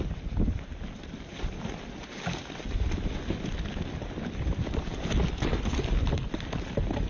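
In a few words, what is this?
wind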